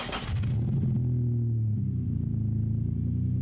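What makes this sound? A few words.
car engine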